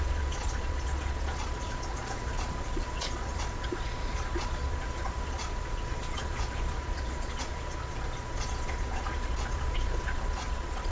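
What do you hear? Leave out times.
Steady background hiss and low rumble with a thin, constant high whine, flecked with scattered small clicks and ticks.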